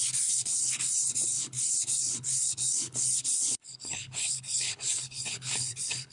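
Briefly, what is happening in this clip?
Steel putty-knife blade rubbed back and forth flat on a wet whetstone, sharpening and flattening the steel. A few scattered strokes and a pause come first.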